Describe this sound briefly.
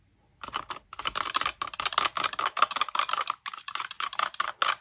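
Metal palette knife stirring and scraping thick white paste in a plastic cup: a rapid, dense run of clicks and scrapes.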